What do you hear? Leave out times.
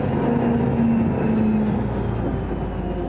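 Electric tram running along a city street, heard from inside the car: a steady rumble with low motor tones.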